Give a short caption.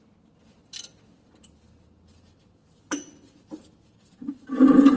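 Light clicks and taps of a hand tool on a compact tractor's hydraulic drain plug as it is worked loose from underneath.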